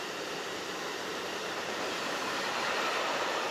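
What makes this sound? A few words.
freight train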